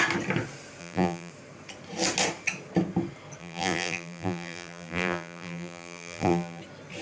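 A small kitchen knife cutting the ends off black carrots on a wooden board: irregular, crisp cuts and taps of the blade on the wood, roughly one or two a second.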